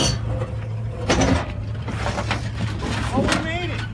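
Toyota pickup's engine running steadily at low revs while the truck crawls over a rock ledge, with a few sharp clicks and knocks from the truck working over the rock.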